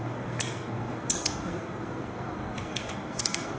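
A handful of light clicks and ticks from a metal wire polarization grill being handled and turned in its holder, over a steady low hum.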